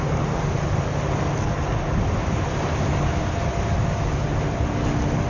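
Steady wash of water and wind noise on the microphone, with a faint low hum from the engines of a Red Funnel car ferry passing close by.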